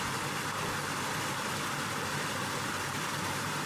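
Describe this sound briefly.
A shallow creek running through a stone-walled channel, a steady rushing hiss.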